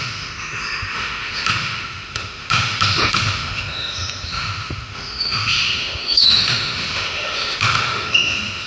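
Basketball being dribbled on a hardwood gym floor at the free-throw line, a series of separate bounces, with short high sneaker squeaks, the loudest just before 6.5 seconds in.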